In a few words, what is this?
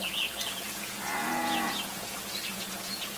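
cow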